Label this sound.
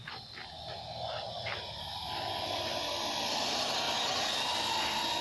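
drone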